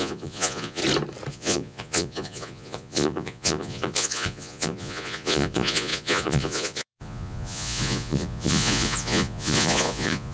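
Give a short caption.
Hands pressing and kneading thick slime in a glass bowl: dense crackling and popping of trapped air.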